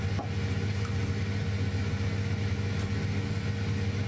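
Air fryer running: a steady, loud motor-and-fan hum with no change in pitch.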